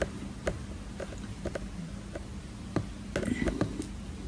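A handful of faint, sharp clicks and taps at uneven intervals, from the laptop being worked as the document on screen is scrolled.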